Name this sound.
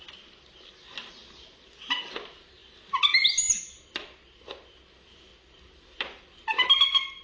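monkey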